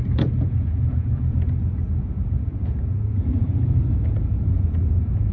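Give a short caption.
City bus heard from inside while driving: a steady low engine and road rumble.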